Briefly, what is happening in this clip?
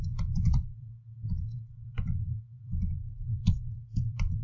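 Computer keyboard keystrokes: irregular sharp clicks, singly and in short runs, as a line of code is typed, over a steady low hum.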